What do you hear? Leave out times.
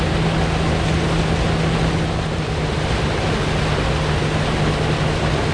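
Boat engine running steadily under way, a constant low drone, with the rush of water and wind over it.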